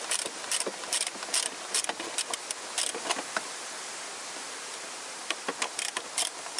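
Socket ratchet clicking in short irregular runs as it is worked back and forth on a small bolt. It pauses for about two seconds midway, over a steady background hiss.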